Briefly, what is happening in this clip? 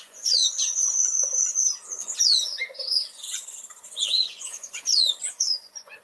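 A flock of small aviary finches and waxbills calling: many short, high chirps, many sliding quickly down in pitch, overlapping at an irregular pace.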